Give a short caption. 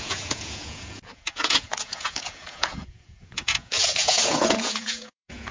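A car tyre rolling slowly over objects in a series of short cut-together clips.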